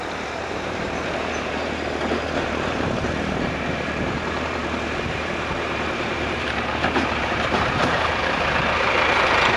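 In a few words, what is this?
engine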